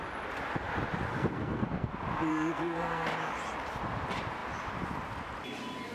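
Steady road-traffic and street noise, with a brief voice fragment around the middle.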